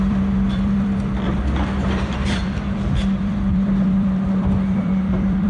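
Caterpillar excavator's diesel engine running with a steady low hum during demolition work, with a few scattered knocks and clatter from the site.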